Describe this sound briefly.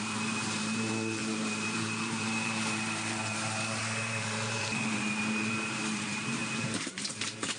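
Parkside PRMA 40-Li C1 cordless brushless lawn mower running steadily while cutting grass.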